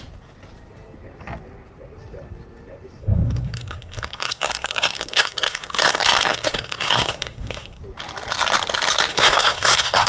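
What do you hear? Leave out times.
Cellophane wrapper of a Panini Mosaic football card pack being torn open and crinkled by hand.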